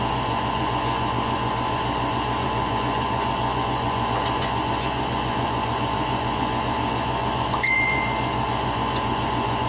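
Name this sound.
machine hum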